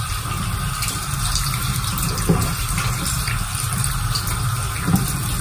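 Water running from a bathroom sink faucet in a thin stream into the basin, with hands moving under the flow.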